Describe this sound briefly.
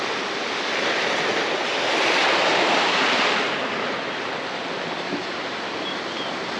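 Ocean surf washing against a rock jetty, with some wind.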